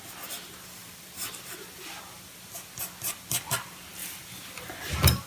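Graphite pencil sketching on paper: faint, irregular scratching strokes. A single thump about five seconds in.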